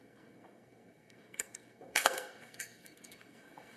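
Honeywell Pentax Spotmatic's rewind knob pulled up and its back door unlatching with a click about two seconds in, followed by a few lighter clicks as the door is swung open.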